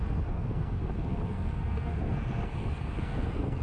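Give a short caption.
Steady wind noise buffeting the microphone, as from a camera moving at speed with a bicycle in a criterium race.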